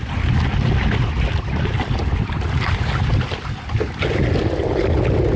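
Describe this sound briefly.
Wind buffeting the microphone over water splashing and lapping against the hull of a moving sailing outrigger boat.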